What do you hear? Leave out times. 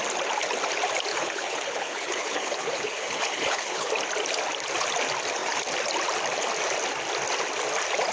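Small rocky river flowing through a gorge: a steady rush of water, flecked throughout with small gurgles and splashes.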